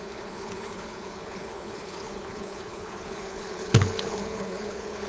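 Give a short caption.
Honeybees buzzing steadily around an open hive.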